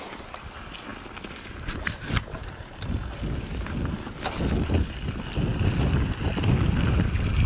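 Mountain bike riding downhill on a rocky dirt trail: tyres rolling over dirt and stones, with sharp rattles and knocks from the bike, under wind noise on the microphone. The rumble grows louder over the second half.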